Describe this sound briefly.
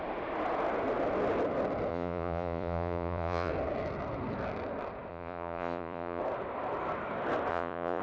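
Jet noise from Blue Angels F/A-18 Hornets, twin-engine turbofan jets, flying past low overhead.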